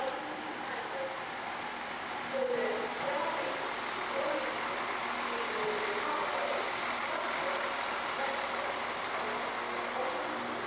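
ScotRail Class 170 Turbostar diesel multiple unit running past along the platform, its underfloor diesel engines giving a steady hum over wheel-on-rail noise. Voices are faint underneath.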